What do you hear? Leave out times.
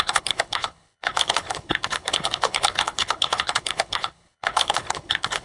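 Rapid computer keyboard typing: a fast, steady run of key clicks.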